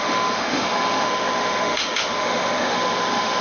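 A steady, faint 1 kHz test tone from the 813 push-pull vacuum-tube amplifier running at high power, over a constant fan-like rushing hiss from the test bench. Two sharp clicks come about two seconds in, a fifth of a second apart.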